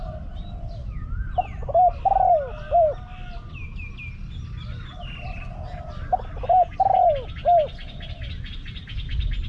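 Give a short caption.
Spotted dove cooing.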